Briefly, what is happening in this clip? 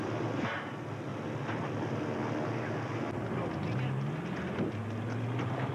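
A vehicle siren.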